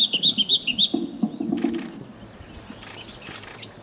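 Male firethroat singing: a fast run of about nine sharp, repeated notes in the first second, then a thin, high, steady whistle near the end.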